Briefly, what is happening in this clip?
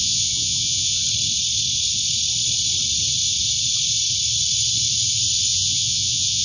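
Steady high-pitched insect chorus, an unbroken hiss that does not change, over a faint low rumble.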